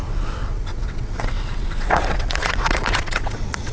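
A hand gently patting the paper pages of a picture book, a scatter of soft taps, and the page being turned.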